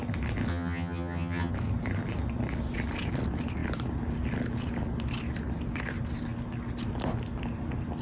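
Kitten chewing and gnawing on a cooked lamb chop bone: faint, irregular small crunches and clicks, with one sharper click about seven seconds in.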